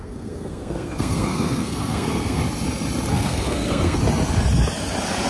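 Firework hissing: a hand-held firework pencil sparkler fizzing as it sprays sparks to light a small ground firework. The hiss grows louder about half a second in and then stays steady.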